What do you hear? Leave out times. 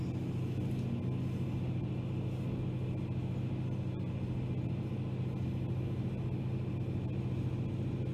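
Diesel railcar running, heard from inside the passenger cabin as a steady low engine drone.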